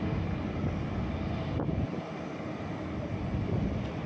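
Steady distant engine rumble with wind on the microphone, and one short sharp knock a little under two seconds in.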